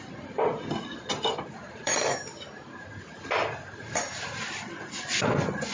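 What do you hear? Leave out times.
Metal clinks and knocks of a Bedford truck starter motor's parts being handled as it is taken apart: the field-coil housing is pulled off the armature and the pieces knock together.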